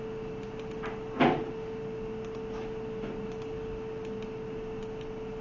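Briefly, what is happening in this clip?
Steady background hum holding one constant mid-pitched tone, with light computer mouse clicks scattered through.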